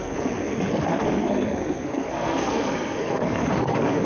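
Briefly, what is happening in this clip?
Small sea waves washing and lapping against shoreline rocks, a steady rushing that swells louder a couple of times.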